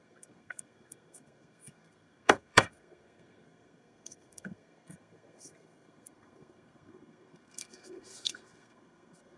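Trading cards and a hard plastic card holder being handled: scattered light clicks and taps, two loud sharp plastic snaps close together about two and a half seconds in, and soft rustling near the end.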